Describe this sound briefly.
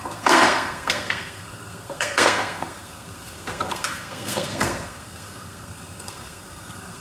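A spoon stirring thick sauce in a nonstick skillet: a few scrapes and knocks against the pan with liquid sloshing.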